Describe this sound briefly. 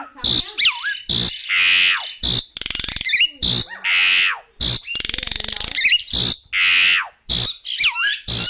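Caged black-collared starling shrieking.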